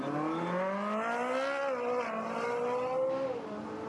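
A performance car's engine accelerating hard: its pitch climbs steadily for about two seconds, holds, and then falls away near the end.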